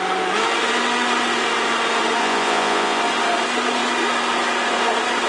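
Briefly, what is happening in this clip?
Countertop blender running, blending chopped bananas with frozen blueberries.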